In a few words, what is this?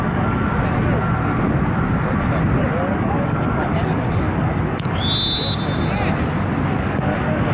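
referee whistle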